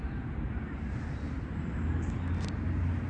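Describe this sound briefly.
Steady outdoor rumble of wind and distant road traffic.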